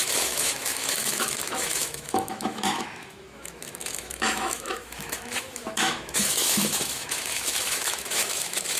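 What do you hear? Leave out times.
Clear plastic wrapping crinkling and rustling as it is cut open with scissors and pulled apart by hand.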